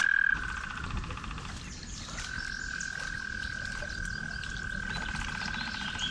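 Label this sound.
frog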